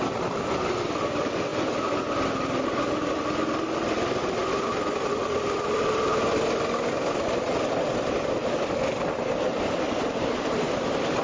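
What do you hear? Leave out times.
Rental go-kart running flat out around a track, heard from on board; its pitch rises and falls repeatedly with the throttle through the corners.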